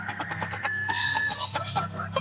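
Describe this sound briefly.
Backyard chickens clucking.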